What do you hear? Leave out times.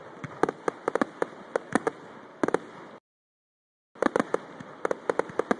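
Fireworks display.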